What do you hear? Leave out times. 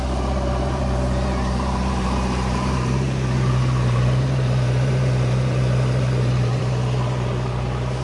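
Diesel engine of a JCB 3DX backhoe loader running steadily as the machine loads soil, a deep even hum.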